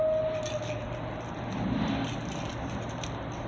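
A truck running in the background: a steady low rumble with a steady whine that fades out about a second in. Small sharp clicks come from a spray paint can being handled and its cap worked open.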